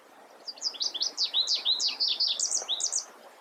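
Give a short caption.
Small songbirds singing.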